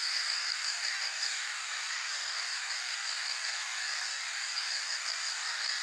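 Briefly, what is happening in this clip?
Insects chirping.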